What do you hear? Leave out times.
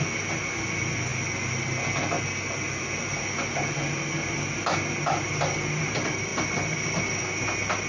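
Sharp clicks and knocks of a screwdriver and hands working on the plastic casing and screws of a split-type air conditioner indoor unit.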